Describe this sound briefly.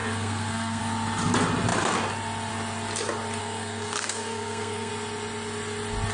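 Bizerba GLM-I weigh-price labeller running: a steady motor hum from its conveyor belts, with a few short clicks and rattles now and then as a tray passes along.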